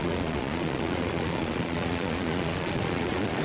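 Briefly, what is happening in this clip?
Steady rushing of fast-flowing mountain stream water.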